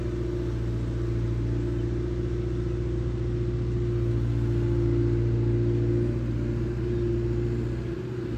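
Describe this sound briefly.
Long-reach excavator's diesel engine running steadily.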